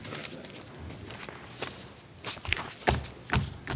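Footsteps of people walking away across a room, a string of irregular steps and knocks, the loudest two thumps about two and a half seconds in.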